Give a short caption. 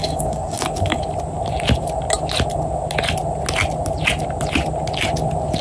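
Glossy slime being pressed out of a silicone ice-cube mold and squeezed by hand.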